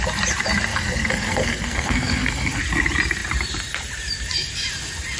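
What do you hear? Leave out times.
Two-stroke fuel mix pouring from a plastic jerry can into a mini bike's fuel tank.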